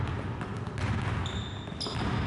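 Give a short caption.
Basketballs bouncing on a gym court in irregular, repeated thuds, with short high squeaks scattered between them.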